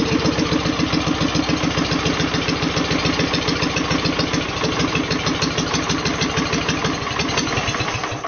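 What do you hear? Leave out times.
Wisconsin THD air-cooled two-cylinder engine starting up and running with an even, regular firing beat, its two cylinders firing 360 degrees apart. It runs steadily.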